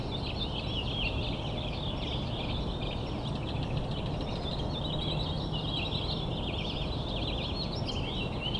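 Several small birds chirping and singing over a low outdoor rumble, with a short knock about two and a half seconds in.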